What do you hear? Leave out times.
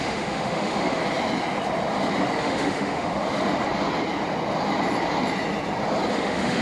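A train passing close by: two Class 47 diesel locomotives, with Sulzer V12 engines, hauling an unpowered Class 720 electric multiple unit.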